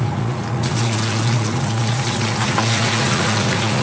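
Sump pump humming steadily while its discharge gushes water into a 5-gallon bucket; the splashing of the water grows suddenly louder about a second in.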